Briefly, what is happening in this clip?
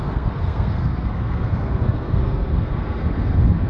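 Wind buffeting the microphone, with water lapping at the shoreline rocks; a steady rumbling noise with no distinct events.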